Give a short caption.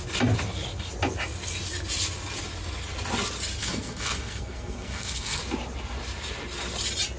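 Perforated metal turning peel scraping and clinking on the stone floor of a charcoal-fired Gozney Dome pizza oven as a pizza is turned.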